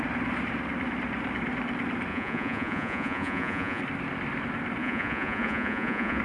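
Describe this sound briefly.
ER9M electric multiple unit approaching along the station platform: a steady hum from its electrical equipment with rolling noise.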